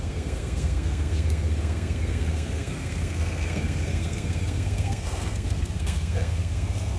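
Steady low rumble of an idling engine, with a few faint clicks over it.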